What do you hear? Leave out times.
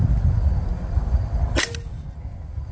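Hatsan Invader Auto .22 PCP air rifle, unsuppressed, firing a single shot.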